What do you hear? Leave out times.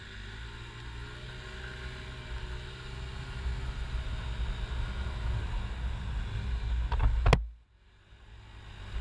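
Motor scooter on the move.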